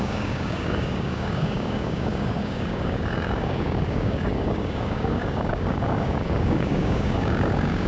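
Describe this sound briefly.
Motorcycle riding along a road, heard from the pillion: a steady engine hum and road noise, with wind rushing over the phone's microphone.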